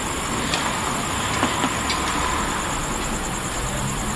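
Road traffic crossing a railway level crossing: a steady rumble of car and motorbike engines and tyres, with a few sharp knocks about one to two seconds in as wheels go over the rails.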